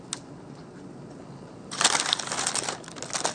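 Clear plastic film wrapper crinkling as the burrito is handled inside it. There are a few faint ticks first, then a burst of crackling about one and a half seconds in that trails off into scattered crackles.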